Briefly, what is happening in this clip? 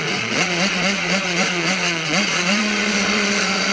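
A field of 85cc two-stroke motocross bikes at the starting gate: riders blip their throttles, the engine notes rising and falling over one another.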